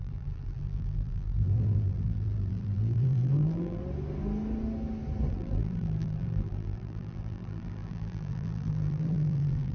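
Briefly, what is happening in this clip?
Maserati GranTurismo's V8 engine heard from inside the cabin at low speed. The engine note falls away as the car slows.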